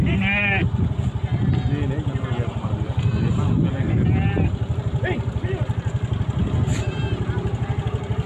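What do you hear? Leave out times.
Motorcycle engine idling with a steady fast pulse, while sheep and goats in the surrounding flock bleat several times.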